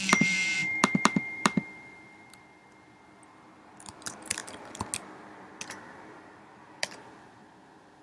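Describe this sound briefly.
Computer mouse clicking: single and paired clicks spread through.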